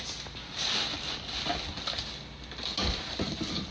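Plastic packaging bag rustling and crinkling as it is pulled off a coffee machine in a cardboard box, with a single sharp knock about three seconds in.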